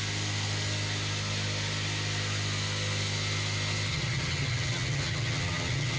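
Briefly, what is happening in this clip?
920KV brushless drone motor spinning its propeller on the aeropendulum arm.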